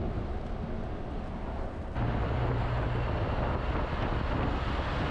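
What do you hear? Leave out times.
Scania V8 truck on the move: engine rumble heard from the cab.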